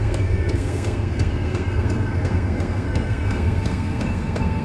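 Chinese diesel air heater running on a low setting, with a steady combustion rumble and fan whine. Its fuel dosing pump ticks evenly, about three times a second.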